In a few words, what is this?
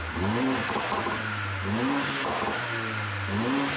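car engine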